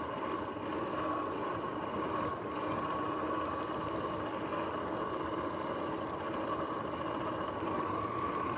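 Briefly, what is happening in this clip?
Sur-Ron X electric dirt bike under way.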